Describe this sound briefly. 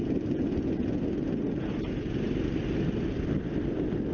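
A 9 hp racing kart engine running under load through a lap, heard from a camera mounted on the kart. Its note swells and eases as the kart speeds up on the straights and slows for the corners, and wind rush on the microphone runs through it.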